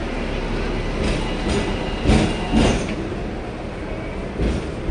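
Hong Kong double-decker electric tram running on its street rails, heard from the upper deck: steady running noise of the car and wheels, with two loud knocks about half a second apart a little past two seconds in.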